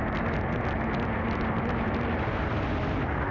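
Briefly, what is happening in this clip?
Racing hydroplane's engine running flat out over a loud rush of wind and water.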